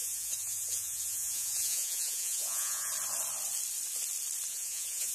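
Masala frying in oil in a metal kadai: a faint, steady sizzle, with a couple of light clicks of the metal ladle against the pan near the start.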